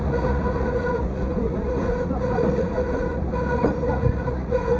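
Tourist train running along the track, heard from inside a moving carriage: a steady rumble with a steady whining tone that drops out and returns several times.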